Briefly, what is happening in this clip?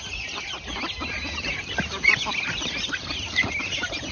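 Farmyard flock of chickens and ducks feeding, with steady, busy clucking and chirping.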